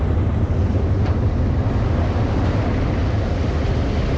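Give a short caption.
Crew boat's engines running steadily as it holds alongside the jetty, churning the water at its hull, with a low rumble and wind buffeting the microphone.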